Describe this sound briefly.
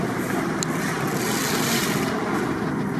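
Steady background rumble and hiss, with a few faint clicks.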